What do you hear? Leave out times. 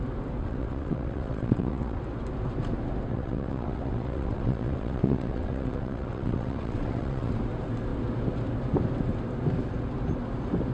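Cabin sound of a 1993 SAAB 900 Turbo S under way: its 2.0-litre turbocharged 16-valve four-cylinder engine with tyre and road rumble.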